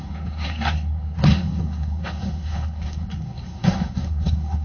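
Large cardboard box being opened by hand: rustling and scraping of the cardboard flaps, with one sharp knock about one and a half seconds in and a softer one near four seconds, over a steady low hum.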